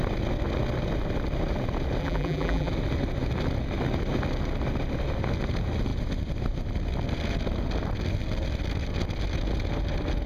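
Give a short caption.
Kawasaki KLR dual-sport motorcycle's single-cylinder engine running steadily while riding, mixed with heavy wind noise on the microphone from the open helmet vents.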